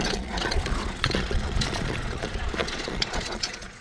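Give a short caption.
Mountain bike rolling along a dirt trail: tyre noise with frequent clicks and rattles from the bike over bumps, and a low wind rumble on the handlebar-mounted microphone.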